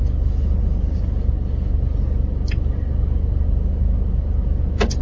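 Steady low hum of an idling car engine heard from inside the cabin, with a faint click partway through and a short sharp noise near the end.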